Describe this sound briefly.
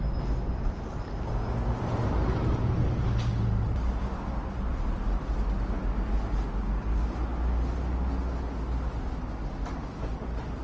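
Steady low rumble of street traffic, with engine hums that rise and fall a few times.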